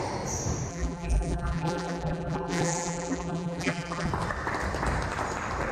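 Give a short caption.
Squash ball knocks from racket hits and front-wall impacts, with rubber-soled shoes squeaking on the wooden court floor, echoing in the enclosed court.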